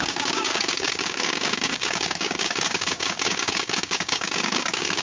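Several paintball markers firing rapidly at once: a dense, unbroken stream of sharp pops.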